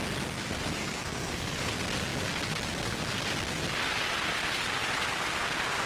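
Steady rushing storm noise of wind and rain against the microphone, growing louder about three and a half seconds in.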